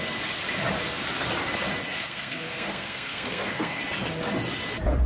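Steady hissing noise of a robotic car body-shop line, with a faint steady whine in it. Near the end it gives way abruptly to a duller, low rumble.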